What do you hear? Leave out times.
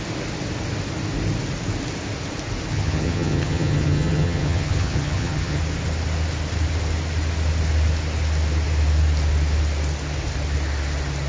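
Thunder rolling over steady rain.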